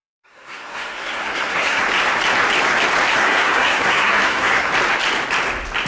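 Audience applauding: the clapping comes in about half a second in, builds to a steady level, and dies away near the end.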